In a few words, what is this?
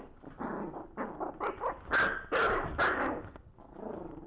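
puppy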